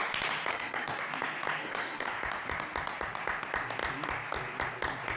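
Audience applauding: many people clapping in a dense, steady run of claps.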